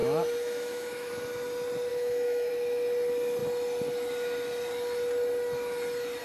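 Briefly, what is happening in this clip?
Handheld cordless mattress vacuum cleaner switched on.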